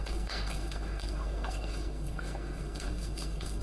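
Greased hands squeezing and shaping a sticky date-and-nut mixture into a roll over a steel plate: soft squishing with scattered sharp clicks, the sharpest about half a second in.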